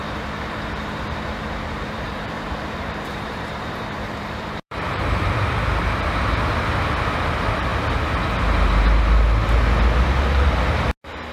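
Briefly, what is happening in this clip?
Engine of a truck-mounted hydraulic crane running steadily while it lifts a large root-balled tree.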